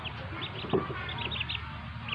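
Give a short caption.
Newly hatched ducklings peeping: many short, high peeps in quick runs from several birds at once.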